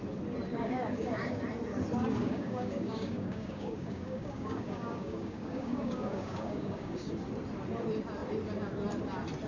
london stansted, gate
recorded july 19, 2008.